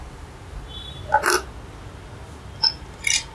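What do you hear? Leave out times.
Scattered small clicks and taps of plastic and rubber parts being handled as the rubber sleeve and glue stick are worked off a hot glue gun's metal heating barrel.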